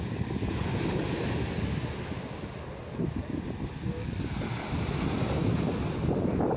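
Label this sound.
waves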